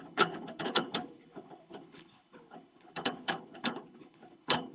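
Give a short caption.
A ratchet wrench being worked.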